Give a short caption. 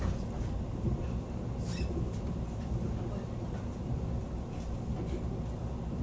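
Passenger train running at speed, heard from inside the car: a steady low rumble of wheels and running gear on the rails.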